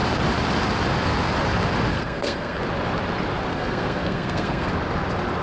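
A steady hiss with one sharp knock about two seconds in; the hiss is a little quieter after it.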